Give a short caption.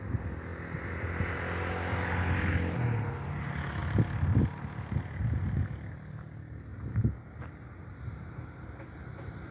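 A bus drives past on the road.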